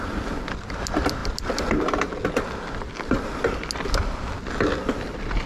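Mountain bike riding over a dirt trail: steady rolling noise with irregular sharp clicks and rattles from the bike, the loudest knocks near 2, 3.1 and 5 seconds in.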